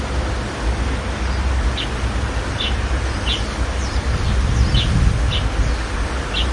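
A bird chirping: about seven short, high chirps spaced half a second to a second apart, starting about two seconds in, over a steady low rumble.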